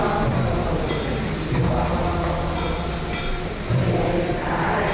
Longshan Temple, Taipei City - To enter the temple